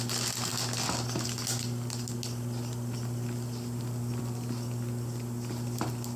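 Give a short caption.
Intermittent crinkling of paper and light clicks as a latex-gloved hand handles a small painted figurine.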